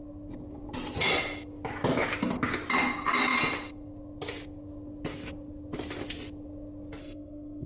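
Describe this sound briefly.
Dishes and cutlery clinking and knocking as kitchenware is handled.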